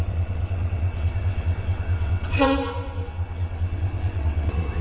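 An Indian Railways WDG4 diesel locomotive's EMD two-stroke engine running with a low, evenly pulsing beat as the locomotive approaches. About halfway through, its horn gives one short toot of about half a second.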